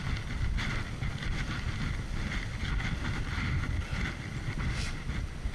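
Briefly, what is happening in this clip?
Skis running over snow: a steady rough hiss and scrape of the skis, with wind buffeting the microphone.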